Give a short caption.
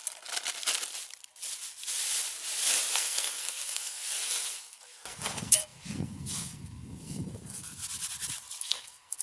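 Dry grass being torn and cut by hand with a knife for tinder.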